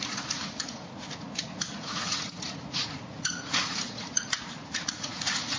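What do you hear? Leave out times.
Wheeled aluminium walker with tennis-ball glides pushed along concrete by a person walking in leg braces: an irregular run of scuffs, scrapes and light rattling clicks from the walker and shoes, with a few longer scrapes late on.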